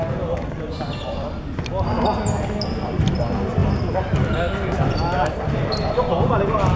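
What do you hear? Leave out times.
A basketball bouncing on a hardwood gym floor amid players' shouts and chatter, echoing in a large hall.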